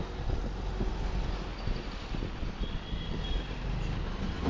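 Three-wheeler rickshaw on the move along a city road: a steady low rumble of the ride and road noise.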